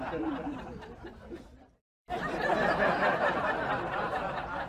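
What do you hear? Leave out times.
Several people chattering and laughing together with no clear words.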